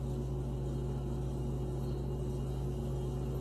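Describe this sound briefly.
A steady low mechanical hum, like a running appliance or fan, holds at one pitch throughout.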